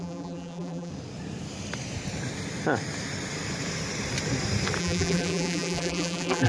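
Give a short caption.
Steady outdoor background noise.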